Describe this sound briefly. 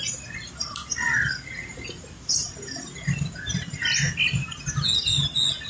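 Small birds chirping and tweeting, many short overlapping calls with no steady pattern. A few low muffled bumps come through.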